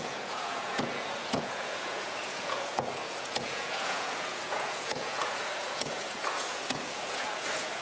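A large knife cutting fish on a wooden chopping block, the blade knocking into the wood at uneven intervals, about once a second, over steady background noise.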